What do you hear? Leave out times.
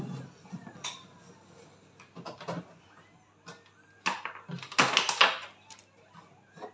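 An LCD television's plastic casing and stand knocking, clicking and scraping on a wooden workbench as it is turned and moved by hand.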